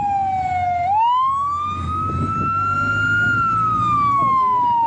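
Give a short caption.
Fire truck siren wailing.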